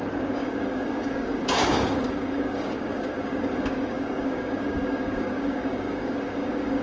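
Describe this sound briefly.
Steel brackets and angle iron knocking and clanking now and then as they are handled and set in a bench vise, over a steady machine hum.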